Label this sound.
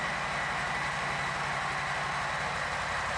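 motorcycle engine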